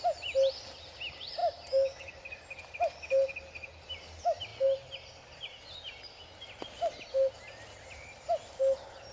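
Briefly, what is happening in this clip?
Birds calling.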